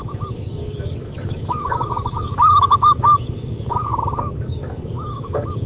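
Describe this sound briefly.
Zebra doves (perkutut) cooing: phrases of short, rapid trilled coo notes repeated over and over.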